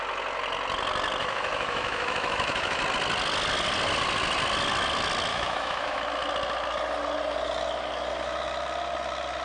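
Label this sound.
tractor engine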